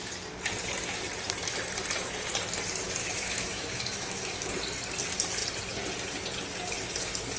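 Meat broth (yakhni) bubbling in an aluminium pot on the stove: a steady watery hiss.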